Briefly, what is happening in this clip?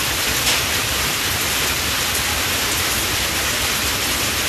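A steady rushing noise with a heavy low rumble underneath, much like rain, with a few faint ticks.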